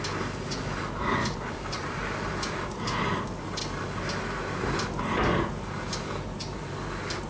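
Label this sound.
clock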